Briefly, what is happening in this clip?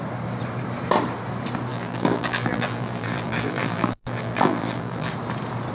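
Tennis ball being struck by rackets and bouncing on the court during a rally.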